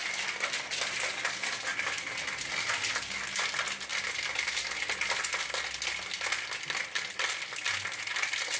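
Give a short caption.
A cocktail shaker filled to the top being shaken hard, its contents rattling rapidly and steadily against the metal.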